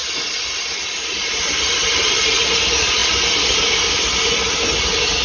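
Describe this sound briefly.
Narrow-gauge steam locomotive heard from inside its cab while running: a steady hiss of steam over the low rumble of the running gear on the rails.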